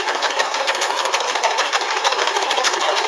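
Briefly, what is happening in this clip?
Kenmore 12-stitch sewing machine running steadily, sewing decorative stitches through fabric with a fast, even needle clatter over its motor hum.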